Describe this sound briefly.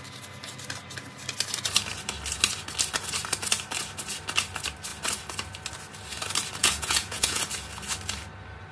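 Paper banknotes crackling and rustling as a stack is handled and flipped through by hand.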